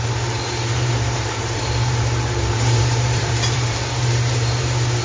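Chopped carrots and green beans sizzling in oil in a steel kadai, stirred with a steel ladle, with a steady low hum underneath.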